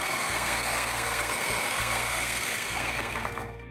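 Reciprocating saw with a wood-and-nail blade cutting through doubled wooden wall studs, running steadily at full speed with a high whine, then winding down and stopping near the end.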